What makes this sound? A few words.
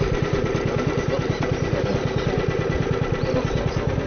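engine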